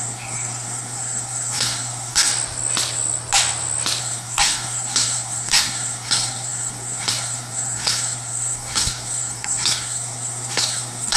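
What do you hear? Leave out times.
Echo 1 MP5J airsoft electric gun firing single shots on semi-auto.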